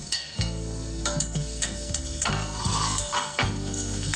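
Chopped garlic sizzling in hot butter in a small metal pressure cooker pan, with a spoon stirring it and clinking sharply against the metal several times.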